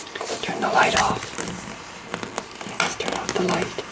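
Soft, whispered voice sounds and small handling noises, with one sharp, loud click about three seconds in.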